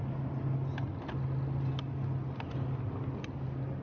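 Shopping cart being pushed along a grocery store aisle: a steady low rolling hum with a few brief breaks, and scattered clicks and rattles.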